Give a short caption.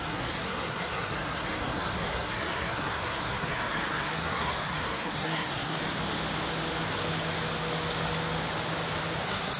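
Insects trilling continuously in a high-pitched, rapidly pulsing drone, with a low steady hum beneath.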